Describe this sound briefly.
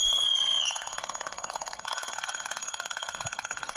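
A pair of Laysan albatrosses in their courtship dance.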